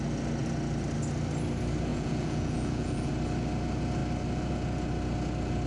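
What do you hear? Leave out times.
MAZ-203 city bus engine running steadily at idle while the bus stands at a stop, heard from inside the passenger cabin.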